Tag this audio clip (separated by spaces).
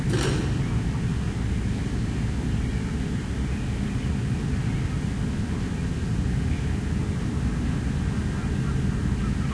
laguna ambience air-conditioning venice drone boat machinery noise field-recording birds night city